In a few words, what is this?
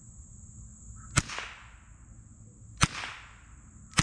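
rifle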